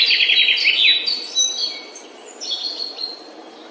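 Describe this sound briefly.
Small songbirds singing and chirping.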